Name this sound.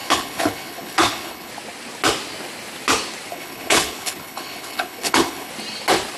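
knocking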